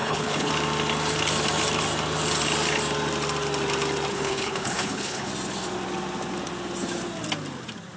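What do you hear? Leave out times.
Kubota RTV 1140 CPX utility vehicle's three-cylinder diesel engine running steadily as the machine drives on rubber tracks through snow.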